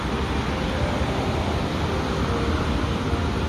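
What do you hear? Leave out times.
Roadside ambience: cars passing on the road, with wind gusting on the microphone as a steady low rumble.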